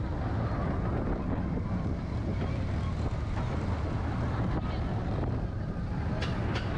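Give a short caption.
Roller coaster train rolling along its steel track, its wheels rumbling and rattling steadily.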